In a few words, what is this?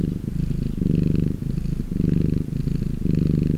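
cat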